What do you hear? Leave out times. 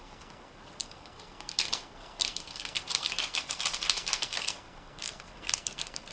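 Bursts of rapid light clicking and tapping, several clusters of quick sharp clicks with short gaps between them.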